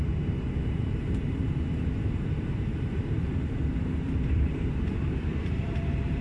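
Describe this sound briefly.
Cabin noise inside a Bombardier CRJ900 regional jet climbing after take-off: a steady low rumble from its rear-mounted GE CF34 turbofans, with a constant low hum running through it.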